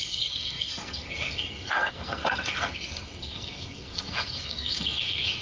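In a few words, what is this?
wood tapping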